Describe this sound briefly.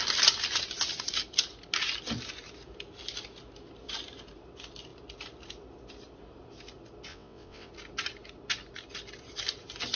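Parchment paper crinkling and rustling in bursts as hands work bread dough on it, with a few light knocks in between.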